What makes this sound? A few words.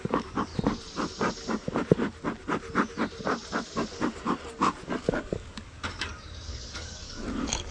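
honeybees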